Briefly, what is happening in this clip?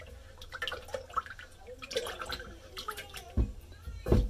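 Silicone spatula stirring melted soy wax in a metal pouring pitcher: small wet clicks and scrapes against the metal.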